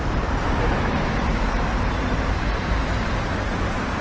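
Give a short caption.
Street traffic at a busy intersection: cars and vans driving past close by, a steady hum of engines and tyres.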